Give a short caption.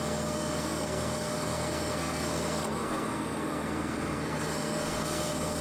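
The 6.4L Power Stroke V8 diesel of a 2008 Ford F450 bucket truck running steadily to drive the hydraulics of the ETI articulating boom.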